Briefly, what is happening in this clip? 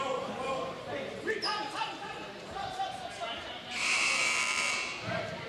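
Indistinct voices and crowd chatter echoing in a gymnasium.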